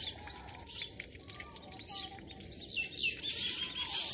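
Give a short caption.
Small songbirds chirping and twittering.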